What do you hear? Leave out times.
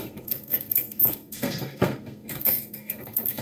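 Small metal clicks and rattles as a steel quick-link and chain are twisted onto the top of a stainless steel wire-cage foraging toy. Irregular light taps run throughout.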